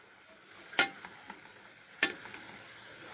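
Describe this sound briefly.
Metal pot lid and fork clinking against a metal pot while callaloo and vegetables steam in butter over low heat.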